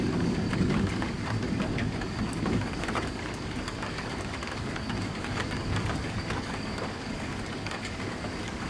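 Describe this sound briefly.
Steady rain falling, with drops ticking on nearby surfaces, under rolling thunder.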